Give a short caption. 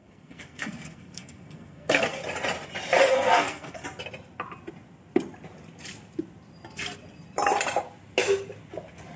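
Stainless steel bowls and pots clanking and clinking irregularly as they are handled and washed by hand, with several louder ringing knocks.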